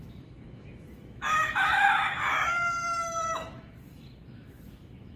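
A rooster crowing once, about two seconds long, harsh at the start and ending on a held note that cuts off sharply.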